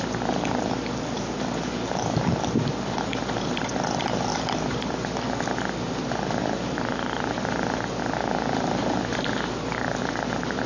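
Domestic cat purring close to the microphone, the purr swelling and easing with its breathing. A few faint clicks and a light knock come about two and a half to four and a half seconds in.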